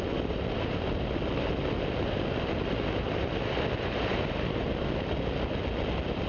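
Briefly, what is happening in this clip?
Mazda MX-5 race car's four-cylinder engine running at speed, with wind rushing over the outside-mounted camera as a steady low rumble.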